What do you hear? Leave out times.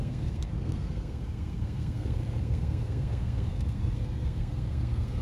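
Steady road noise inside a moving car on wet pavement: a low engine and tyre rumble with air rushing in through a partly open window.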